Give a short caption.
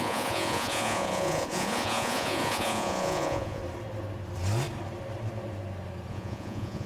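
1996 Jeep Cherokee's 4.0-litre inline-six starts and settles to a steady idle.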